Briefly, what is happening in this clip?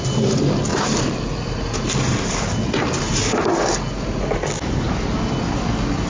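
A stiff-bristled broom sweeping dry leaves and grit across concrete into a dustpan, in repeated irregular scraping strokes.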